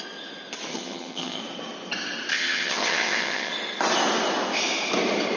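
Badminton rally: rackets striking a shuttlecock about eight times, sharp cracks a half second to a second apart, each ringing on in the large hall. The loudest hit comes about two-thirds of the way in.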